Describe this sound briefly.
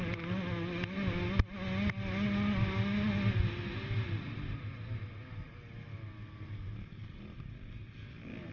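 A two-stroke Suzuki RM motocross bike's engine, heard up close from the rider's helmet camera, revving up and down over and over as it accelerates and backs off.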